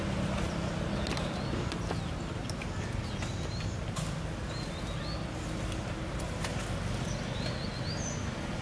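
Outdoor ambience: a steady background hum and hiss with scattered short, high chirps and a few sharp clicks.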